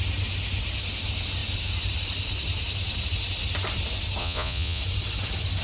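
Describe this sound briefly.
Steady high-pitched insect chorus.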